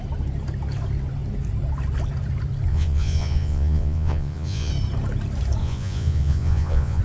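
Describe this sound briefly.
Small aluminium boat moving under an electric trolling motor on calm water, with a steady low rumble of motor and water at the hull.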